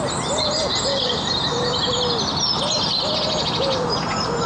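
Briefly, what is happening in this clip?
Mixed birdsong from several small birds, many short chirps and trills throughout.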